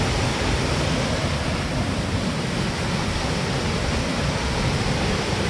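A waterfall about 7 metres high pouring through a hole in the rock into a plunge pool: a steady rush of falling water.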